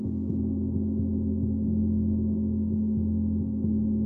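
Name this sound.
gong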